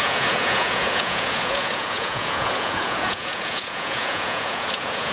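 Small sea waves breaking and washing over a pebble beach, with pebbles clicking in the wash. One surge swells at the start and drops away about three seconds in, then the wash builds again.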